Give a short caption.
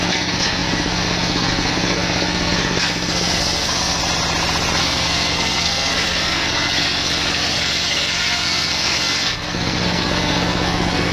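Mobile circular-saw sawmill driven by a single-cylinder stationary diesel engine, running steadily while its blade rips a wadang log lengthways: a constant engine drone under the hiss and whine of the blade in the wood.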